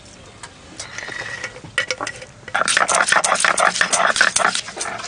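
A stone muller is rocked over chopped red onions on a flat stone grinding slab (shil-nora), crushing them with a dense run of crunching, scraping clicks. It comes in loudly about two and a half seconds in, after a quieter stretch.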